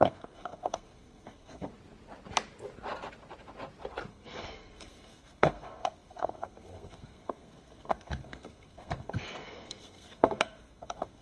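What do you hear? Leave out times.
A thin metal tool scraping and clicking against a stroller wheel's axle nut and plastic hub as it is taken apart, with gloved hands rubbing on the wheel. The scraping comes in short irregular strokes, and several sharp clicks stand out.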